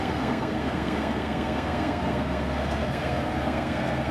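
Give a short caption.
Diesel engine of a Maxxi HD85 Turbo combine harvester running steadily, with an even low hum.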